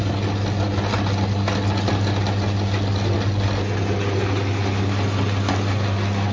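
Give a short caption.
Electric meat grinder running with a steady low hum, its auger crushing hard swirl lollipops with crunching and cracking.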